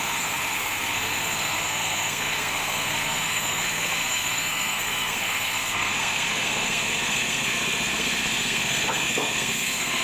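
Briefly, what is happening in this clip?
Bandsaw running steadily while ripping teak slabs into boards.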